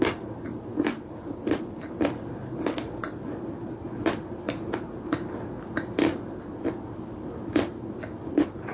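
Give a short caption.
Close-up chewing of homemade Raffaello-style candies.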